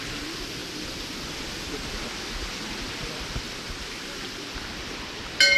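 Steady rush of flowing stream water. Near the end a metal bell is struck once and rings loudly, a clang with several sustained ringing tones, typical of a temple bell.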